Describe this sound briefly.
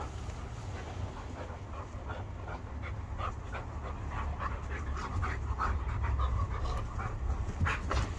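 Two dogs, an Irish Setter and a Border Collie cross, play-wrestling, panting, with many short sharp clicks and scuffles scattered throughout.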